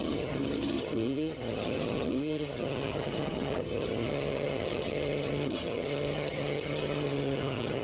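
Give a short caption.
Suzuki RM250 dirt bike's single-cylinder two-stroke engine under way, revving up and dropping back over and over as the throttle is worked. Its pitch sweeps up and down many times throughout.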